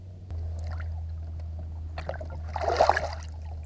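A splash about three seconds in, as a caught bass is dropped back into the lake, over a steady low hum.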